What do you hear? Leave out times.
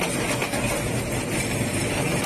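Container freight train rolling past, the wagons' wheels running over the rails with a steady rumble and clatter.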